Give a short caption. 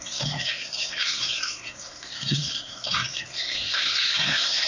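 Eggplant tempura strips deep-frying in hot oil in a wok.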